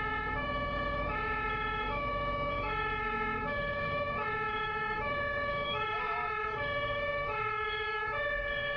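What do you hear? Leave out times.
German two-tone emergency-vehicle siren (Martinshorn) alternating steadily between a high and a low note, over the low rumble of the vehicle's engine and tyres on the road.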